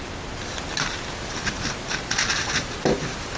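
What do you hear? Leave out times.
Plastic soda bottle and fittings being handled.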